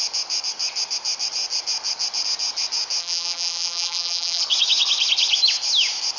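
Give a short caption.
Steady chorus of chirping insects, a fast-pulsing high trill, with scattered short bird chirps.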